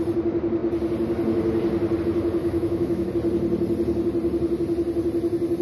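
Air compressor running with a steady, rapidly pulsing hum, under the hiss of a gravity-feed spray gun painting a motorcycle wheel matte black. The spray hiss cuts out briefly about half a second in, then resumes.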